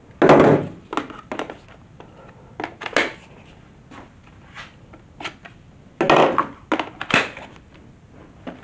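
Hard plastic parts of an Ultenic U12 Vesla cordless stick vacuum clicking and knocking as they are handled and fitted together. There is a loud knock about half a second in and a few more knocks around two thirds of the way through, with light clicks between.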